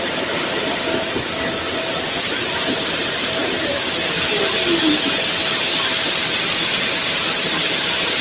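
Steady rushing hiss with a faint steady hum from the machinery driving an airliner's landing-gear retraction test, as the main gear swings up into the wheel well. A short falling tone sounds about halfway through, and the high hiss drops away just before the end, as the gear doors close.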